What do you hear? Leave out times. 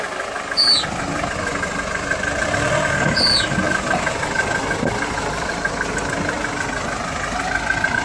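Toyota Land Cruiser 40-series engine running at low revs as the truck crawls over rocks on a dirt trail and comes past close by, with a steady high whine throughout.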